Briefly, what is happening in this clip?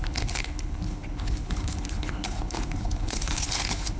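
Foil booster pack torn open and crinkled by hand.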